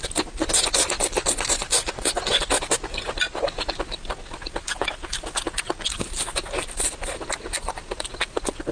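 Close-miked chewing of a bite of grilled long green pepper: a steady run of small, irregular crunches and wet clicks from the mouth.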